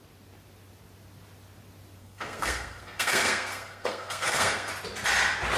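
A cloth wiping a glass window pane: a run of rubbing strokes about one a second, starting a little over one and a half seconds in.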